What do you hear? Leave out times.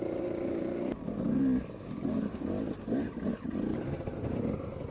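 Dirt bike engine revving, its pitch rising and falling with the throttle.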